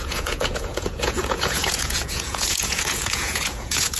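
Light rustling and crinkling of paper and plastic with scattered small clicks, from a planner and its sticky tabs being handled.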